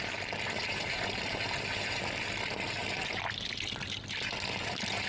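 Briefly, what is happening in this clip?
Running water trickling and splashing steadily, with scattered clicks and knocks over it and a faint low hum underneath.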